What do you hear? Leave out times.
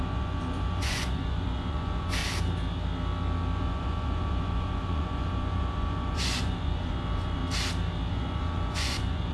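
A small airbrush compressor runs with a steady hum. A gravity-feed airbrush gives about seven short hisses as its trigger is pressed in brief bursts, spraying black paint onto a fishing lure's eyes.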